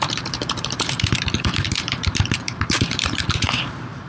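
Typing on a computer keyboard: a quick, uneven run of keystrokes that stops a little before four seconds in.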